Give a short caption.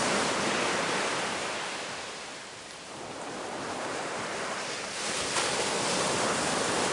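Surf on a sandy beach: small waves breaking and washing up the sand, the roar swelling and falling away in about five surges.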